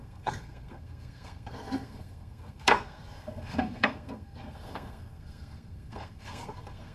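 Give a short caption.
Metal clicks, clinks and rubbing as a tension spring is worked by hand onto the blade-engagement cable of a riding mower deck.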